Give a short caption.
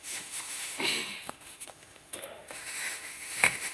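Thin white packaging bag crinkling and rustling as it is handled, with many short crackles and clicks.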